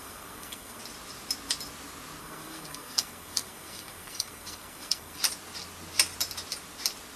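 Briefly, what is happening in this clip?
Irregular light clicks and ticks from screwing a tripod leg into the clamp on a tripod dolly's arm.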